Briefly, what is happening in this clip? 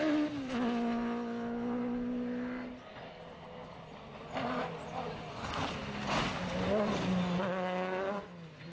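Rally buggies' engines at high revs on a dirt stage, heard across several cuts.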